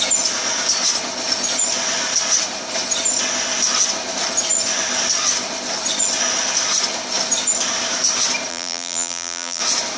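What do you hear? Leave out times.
Automatic tissue sachet packing machine running: a steady mechanical hum with a high squeal, and a regular, repeating clicking from its moving parts.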